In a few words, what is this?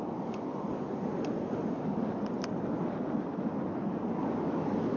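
bicycle riding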